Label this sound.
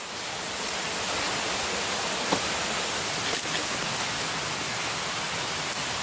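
water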